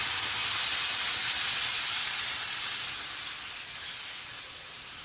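Wet blended tomato and cashew paste sizzling in hot olive oil with cumin seeds in a frying pan. The loud hiss starts suddenly as the paste hits the oil and slowly fades as it settles.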